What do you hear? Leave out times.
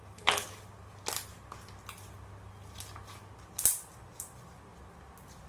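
Clear homemade water slime being squeezed and poked, giving irregular sharp wet pops and clicks as air pockets in it burst, a dozen or so with uneven gaps, a few much louder than the rest.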